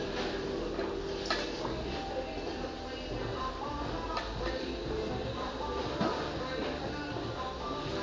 Galaxy Shopping Center, Szczecin, Poland
Galaxy Shopping Center
27 September 2010